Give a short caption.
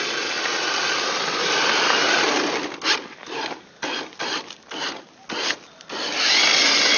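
Radio-controlled 4x4 drift car running on asphalt: its small motor whines, rising and falling with the throttle, over the hiss of its tyres scrubbing as it slides.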